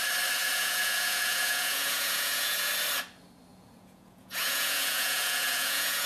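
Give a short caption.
Electric power drill boring out a fishing rod's handle.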